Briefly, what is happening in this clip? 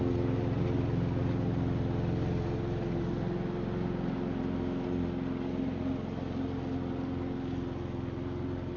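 Hecht petrol walk-behind lawn mower running steadily while cutting grass, growing gradually fainter as it moves away.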